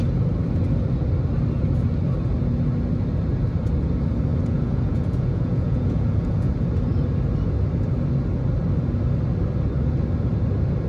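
Cabin noise of an Airbus A320-216 heard from a seat over the wing in climb: its CFM56-5B engines and the airflow make a steady, loud, low rushing drone, with a faint hum on one pitch fading in and out.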